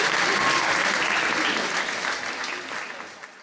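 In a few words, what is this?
applause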